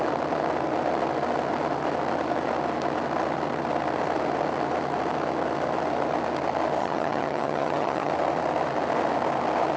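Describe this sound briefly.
Steady cabin noise of a Boeing 737-700 in flight, heard from a window seat over the wing: the even drone of its CFM56-7 turbofan engines and rushing airflow, unchanging throughout.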